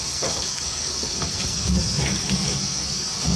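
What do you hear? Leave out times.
Steady high hiss of kitchen background noise over a low rumble, with a few faint soft taps as dough is folded around meat filling by gloved hands.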